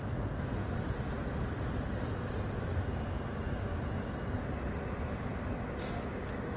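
Interior of an R160A subway car running on elevated track and easing into a station: a steady low rumble of wheels and running gear that eases off a little in the second half.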